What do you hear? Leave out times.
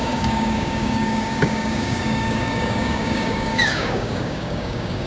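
A machine's motor whines at a steady pitch.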